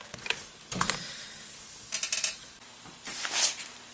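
Scattered handling noises of a person working with fabric and sewing things: a knock about a second in, then brief rattles and rustles.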